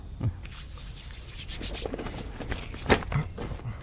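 Palms rubbing white face powder onto skin: quiet, uneven skin-on-skin brushing, with a short click about three seconds in.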